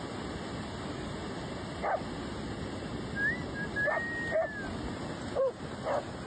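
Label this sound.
dog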